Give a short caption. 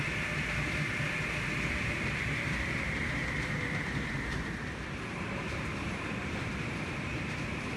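Lineshaft-driven woodworking machinery running: a steady mechanical rumble of the constantly turning line shaft, flat belts and pulleys.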